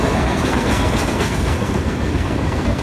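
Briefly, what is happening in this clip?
Freight train of steel gondola cars rolling past, loud and steady: the wheels rumble and rattle on the rails.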